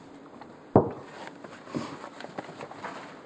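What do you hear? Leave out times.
Tableware at a meal.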